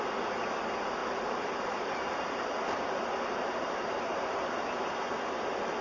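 Steady rushing noise inside the flight deck of an Airbus A300-600R in flight during its descent.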